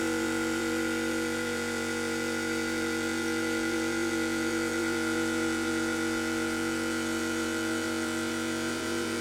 Bildmuseet, Gammlia, Umeå. Ventilation extractor
Ventilation extractor subtly changing pitch in the breeze.
Umeå, Sweden, 26 April 2011